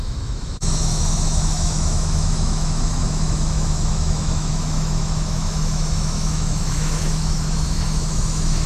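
Steady outdoor insect chorus, a dense high shrill buzz, over a low steady hum and some wind rumble; it starts abruptly about half a second in.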